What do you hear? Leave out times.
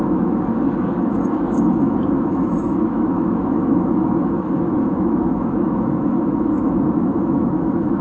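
Steady road and engine noise inside a car's cabin at highway speed: a constant low drone with faint steady hums above it.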